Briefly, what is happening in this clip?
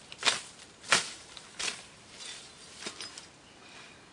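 A person moving through grassy undergrowth and leaf litter.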